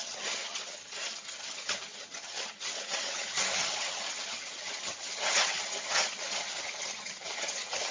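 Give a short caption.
Clear plastic bag crinkling and rustling as it is handled and opened, with acrylic and resin necklace beads clicking against each other again and again.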